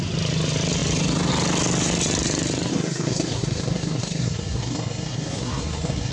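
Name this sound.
engine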